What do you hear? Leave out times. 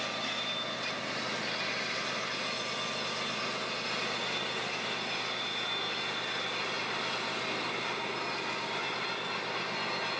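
Cars of a mixed freight train rolling past: steady rumble of wheels on rail, with thin, high wheel squeals that come and go.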